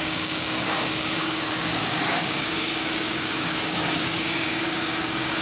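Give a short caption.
Electric pressure washer (Ryobi 1600) spraying water across a stripped car's metal floor: a steady hiss of spray over a steady motor hum, with a shop vac running and sucking up the water.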